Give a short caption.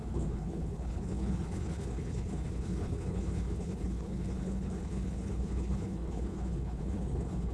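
1972 Ford Bronco's 302 V8 engine running as the truck drives at low speed, its note rising and falling with the throttle.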